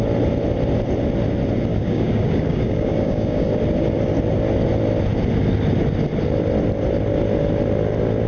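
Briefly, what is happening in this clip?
Motorcycle engine running on the road under steady throttle.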